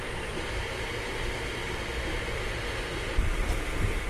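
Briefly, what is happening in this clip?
Sovol SV01 Pro 3D printer running mid-print: the steady whir of its cooling fans, with its stepper motors faint beneath.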